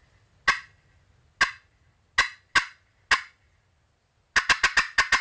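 Woodhaven Vision Crystal pot call played with a striker, imitating hen turkey cutting: six slow, sharp cut notes, a short pause, then a fast, excited cutting run of about five notes a second from about four seconds in. It is a cut sequence that builds from slow to excited, used to make a gobbler gobble.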